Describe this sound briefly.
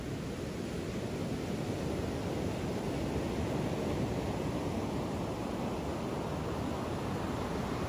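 Ocean surf breaking and washing up a sandy beach.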